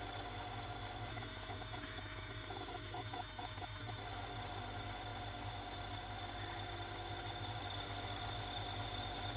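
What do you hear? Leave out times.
CNC-converted Sieg Super X3 mill-drill running its spindle at about 800 RPM while a lathe tool turns a taper on a 6061 aluminum rod, a steady machine sound with a high-pitched whine.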